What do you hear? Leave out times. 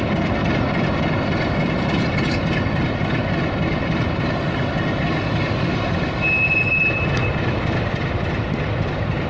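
Diesel train at a station.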